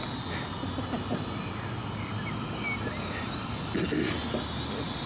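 Syma X5C quadcopter's small motors and propellers whining at a high, steady pitch that wavers slightly, with faint bird chirps and a brief louder noise about four seconds in.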